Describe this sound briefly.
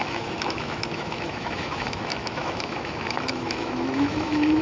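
Tyres rolling over a dirt and gravel road with wind on the microphone, a steady rushing hiss full of small ticks.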